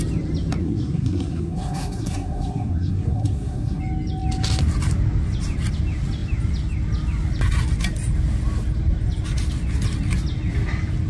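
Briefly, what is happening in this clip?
Outdoor ambience: a steady low rumble with scattered bird chirps. Over it come small clicks and wet sounds as squid is handled and cut over a pan of water.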